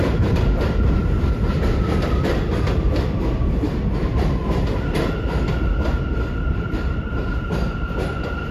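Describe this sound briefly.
New York City Subway A train pulling into an elevated station.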